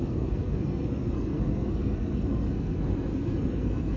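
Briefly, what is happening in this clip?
Steady, low-pitched cabin noise of an airliner in flight: engine drone and rushing air.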